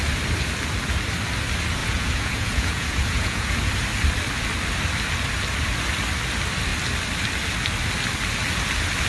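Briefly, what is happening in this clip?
Water fountain splashing steadily: a continuous hiss of falling water with a low rumble underneath.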